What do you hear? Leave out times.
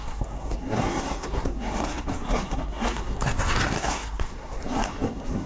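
Block of shaved ice being bitten and chewed, crunching in a series of bursts.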